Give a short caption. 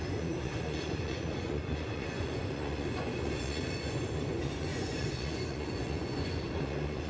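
Freight train cars rolling past: a steady, loud rumble with high wheel squeal and the clickety-clack of wheels over rail joints.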